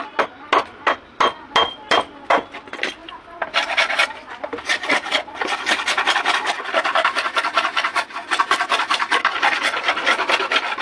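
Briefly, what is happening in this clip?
Hand tools working a dry bamboo tube.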